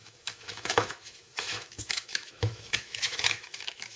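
Hands working open a clear plastic clamshell case around a memory module: a quick, irregular run of sharp plastic clicks and snaps, with rustling handling noise in between.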